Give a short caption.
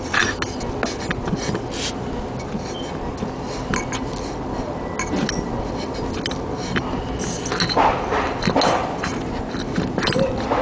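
A vintage brass Radius No 42 paraffin pressure stove clinking and knocking as it is handled and turned over. The clinks and knocks come at irregular intervals.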